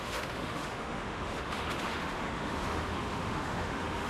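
Water splashing and dripping as a wet cast net is hauled up out of a shallow, flowing river, with a few louder splashes, over steady wind noise on the microphone.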